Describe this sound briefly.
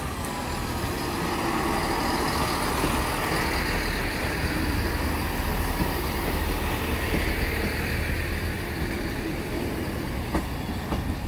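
Class 158 diesel multiple unit passing over a level crossing: a steady engine note as it approaches.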